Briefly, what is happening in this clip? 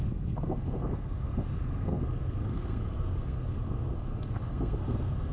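Steady wind rumble on the microphone of a moving bicycle.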